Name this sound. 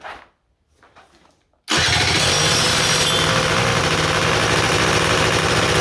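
scooter engine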